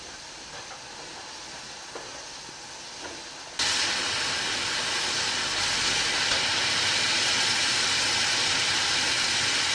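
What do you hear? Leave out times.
Ex-Port Talbot Railway 0-6-0 saddle tank steam locomotive No. 813.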